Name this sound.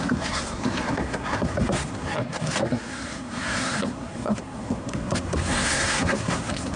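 nail gun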